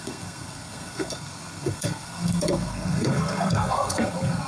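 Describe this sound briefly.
Sharp, separate clicks and taps of plastic and metal parts of a three-phase starter's contactor being handled and pressed into place, about six in all.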